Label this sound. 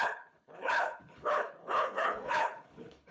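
dog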